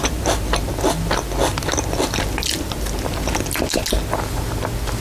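Close-miked mouth sounds of chewing a sushi-style vegetable popiah roll: soft, slightly crispy crunches and small wet clicks, with a few louder crunches about four seconds in.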